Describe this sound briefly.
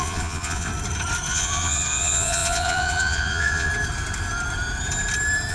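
Formula E Gen2 race car's electric drivetrain whining at racing speed, its pitch rising and falling several times as the car accelerates and slows through corners, over low tyre and road rumble.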